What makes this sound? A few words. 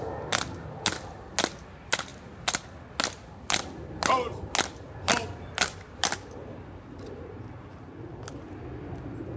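footsteps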